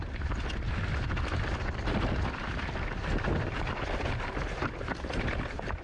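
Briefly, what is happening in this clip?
Mountain bike riding down a rough, rocky and muddy trail: tyres rolling over dirt and stones, with frequent knocks and rattles from the bike as it hits rocks and bumps. Wind rumbles steadily on the microphone throughout.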